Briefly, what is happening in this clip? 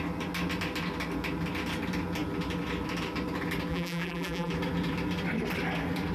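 Steady hum of a wood pellet boiler's small 12-volt forced-draft muffin fan running, made of several steady tones, with scattered light crackling throughout.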